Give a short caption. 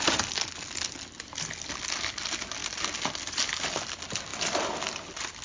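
Plastic packaging crinkling as it is handled: a thin plastic bag being rummaged and plastic-wrapped biscuit packs pulled out.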